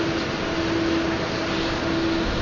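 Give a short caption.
Airbus A350 airliner's twin turbofan engines on touchdown and landing roll: a steady rushing jet noise with a steady hum running under it.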